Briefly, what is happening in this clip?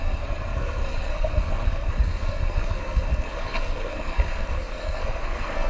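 Underwater sound of a swimming pool picked up by a submerged camera: a steady low rumble of moving water with scattered faint clicks.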